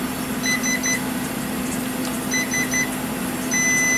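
Panasonic induction cooktop's control panel beeping as its buttons are pressed to switch on a burner under a pan of oil: two quick runs of three short beeps, then one longer beep near the end, over a steady low hum.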